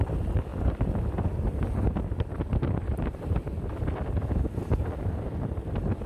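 Wind buffeting the microphone in a steady low rumble, with choppy water slapping irregularly against the side of a small boat's hull.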